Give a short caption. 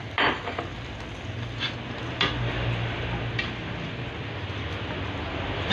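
Beaten egg frying in hot oil in a small black pan as an omelette sets: a steady sizzle that slowly dies down, broken by a few sharp clicks.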